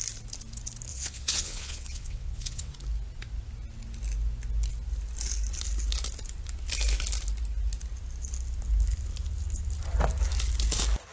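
A utility blade cutting into a bar of soap: repeated crisp, crackling crunches as the scored cubes break away, over a low steady hum. The cutting stops abruptly about a second before the end.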